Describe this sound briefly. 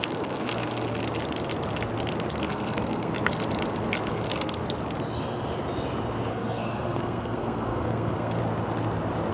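Broth boiling and food sizzling in an electric two-in-1 hotpot and grill cooker, a steady bubbling hiss with occasional sharp clicks.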